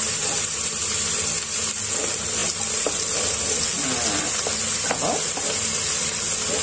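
Meat and peppers sizzling steadily in a hot stone-coated frying pan as they brown. Diced carrots are scraped off a plastic cutting board with a knife and tipped in, giving a few short knocks and scrapes over the sizzle.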